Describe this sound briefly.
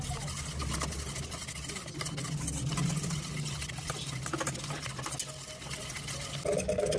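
Wire whisk beating a flour, seasoning and cold-water batter in a metal pot.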